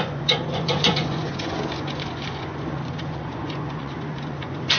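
Metal tongs clinking and scraping on the metal cooking grate of a Kamado Joe grill as a rack of ribs is lifted off. There are a few sharp clinks in the first second and a louder one near the end, over a steady low hum.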